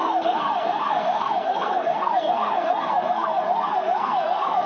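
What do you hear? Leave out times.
Emergency vehicle siren on a fast warble.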